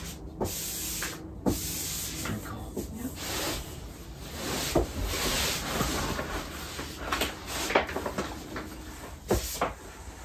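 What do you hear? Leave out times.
Peel-and-stick wallpaper being pressed and smoothed onto a wall by hand: irregular rustling and rubbing, with scattered light knocks and bumps.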